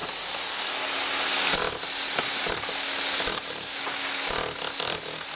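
Electric rotary hammer chiselling through a mortared river-stone wall with hollow clay brick behind it, running in continuous spurts that surge louder several times as the bit bites.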